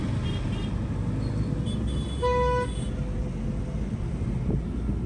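City road traffic with car horns honking. Two short high toots come in the first half, a longer horn about two and a half seconds in and another near the end, all over a steady low traffic rumble.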